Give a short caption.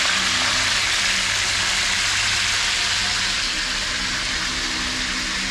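Pieces of seasoned game bird frying in oil in a skillet, giving a steady, even sizzle, with a low hum underneath. The birds are being browned before they go into a pressure cooker for brown stew.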